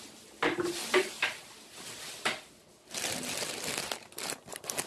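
Flat-pack table panels and their packaging being handled: crinkling and rustling with scattered knocks, then a denser run of close rustling and clicks from about two and a half seconds in.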